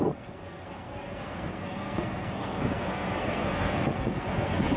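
Low engine rumble with a steady hum from a large container ship passing close by, growing gradually louder. There is a brief louder sound just after the start.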